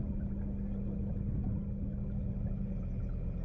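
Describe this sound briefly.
Narrowboat engine running steadily at cruising speed, a continuous low hum.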